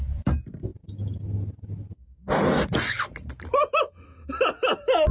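A brief whoosh about two and a half seconds in, plausibly the sanitizer vapour in the glass bottle catching fire. It is followed by a few short, wavering pitched sounds.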